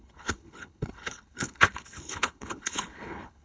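Scattered light clicks and soft rustles of plastic zip envelopes and pages being handled and turned in a ring-bound cash binder. The sharpest click comes a little under two seconds in.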